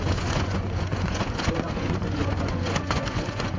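Ship under way: a steady low engine drone with dense crackling noise over it.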